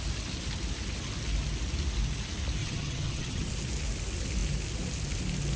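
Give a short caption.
Fountain jets of water splashing steadily into shallow stone pools, a constant hiss of falling water.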